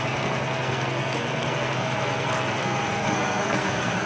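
Truck engine idling steadily with an even hum.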